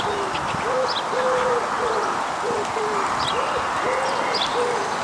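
A pigeon cooing, a run of short low notes, with small birds chirping high and faint behind it.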